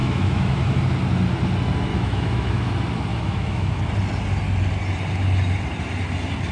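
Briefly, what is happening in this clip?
Large diesel engine of a Hitachi EH1100 rigid mining haul truck running with a steady low drone.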